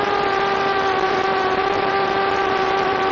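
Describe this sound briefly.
Mini quadcopter's Suppo brushless motors and propellers whining steadily in flight, the pitch following the throttle.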